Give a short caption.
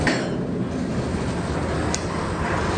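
Freight train of covered hopper cars and tank cars rolling steadily past, its steel wheels clicking over the rail joints.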